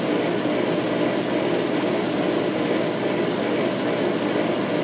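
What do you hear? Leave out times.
Laser engraving machine running while it etches a design: a steady, low mechanical hum without pauses.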